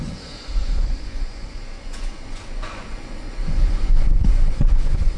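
Deep rumble of handling noise on the microphone, with a few light clicks. Near the end comes a short burst of aluminium foil crinkling.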